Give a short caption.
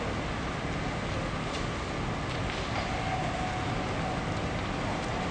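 Fire engines running steadily at the scene with a low engine drone and a faint steady whine, as their pumps feed the water jets; onlookers' voices murmur underneath.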